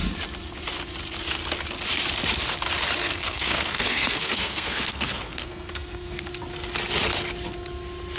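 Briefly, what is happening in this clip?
Plastic shrink-wrapped cases of bottled water being handled and loaded into a wire shopping cart. The plastic wrap crinkles in bursts.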